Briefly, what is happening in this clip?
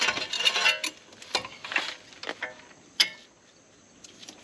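Irregular metal clinks and knocks, some with a short ring, as steel strut bolts are worked through the strut and steering knuckle.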